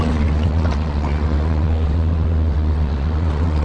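Steady low rumble with an even hiss over it: outdoor background noise, with no clear single event standing out.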